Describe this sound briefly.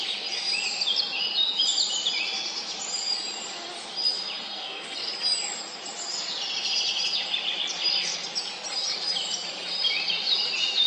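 Woodland birdsong: several songbirds singing at once, a dense overlapping chorus of high chirps and quick trills.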